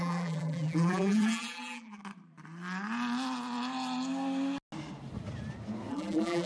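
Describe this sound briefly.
Rally cars at full throttle on a gravel stage: a BMW E30 engine revs up, drops in pitch at each gear change and climbs again as the car comes through.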